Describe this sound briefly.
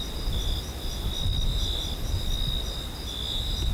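Crickets calling in a steady chorus.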